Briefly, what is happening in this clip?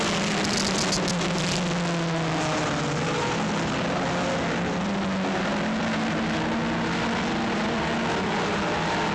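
Several dirt-track race car engines running loud at racing speed around the oval, their pitch rising and falling as the cars go through the corners and past the stands.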